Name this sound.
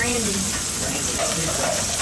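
sizzling steak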